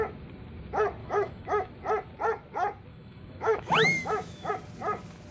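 A small dog yapping in quick, even yips, about three a second. A sliding whistle-like tone cuts in once about three and a half seconds in.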